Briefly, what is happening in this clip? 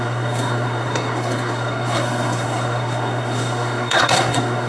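Small metal clicks and clinks of a hose clamp being worked onto a silicone radiator hose by hand.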